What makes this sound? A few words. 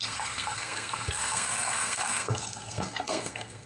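faucet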